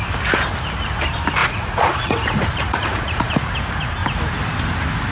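Tennis balls struck by rackets and bouncing on a hard court during a doubles rally: a string of sharp, short pops spaced roughly a second apart, the loudest near the middle.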